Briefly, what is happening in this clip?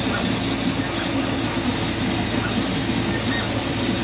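Pet ID tag engraving machine running, its engraving head working on a bone-shaped tag with a steady mechanical hum and whir.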